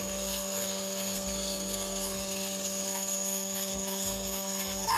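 Miller Copilot welding cobot's MIG welding arc: a steady crackling hiss over a constant hum. The arc cuts off about five seconds in with a short, loud pop.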